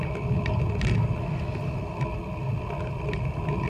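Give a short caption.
Wind rushing over a bike-mounted camera's microphone while a bicycle rolls along an asphalt road, with a steady low rumble from the tyres and wind, and scattered clicks and rattles throughout.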